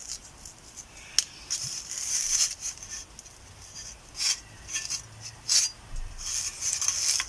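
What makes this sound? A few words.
dough handling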